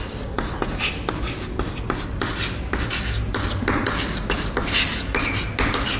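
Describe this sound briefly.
Chalk writing on a chalkboard: faint, quick, irregular taps and scrapes as the chalk forms the letters.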